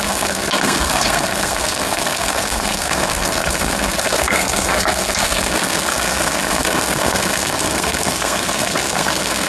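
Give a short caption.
Chicken adobo simmering in a stainless steel pan, the sauce bubbling with a steady hiss.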